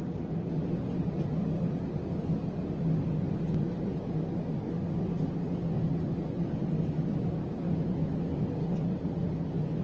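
Steady cabin noise inside an Airbus A380 during the climb: the four-engine airliner's engines and rushing airflow make a low drone with a hum.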